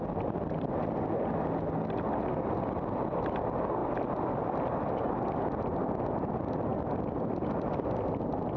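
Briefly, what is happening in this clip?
Wind buffeting the microphone of a camera on a moving bicycle: a steady loud rush, with scattered light clicks and rattles from the ride.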